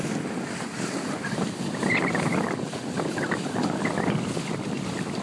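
Wind buffeting the microphone and water rushing and splashing along the hull of a rigid inflatable boat under way, with short slaps of water from about one and a half seconds in.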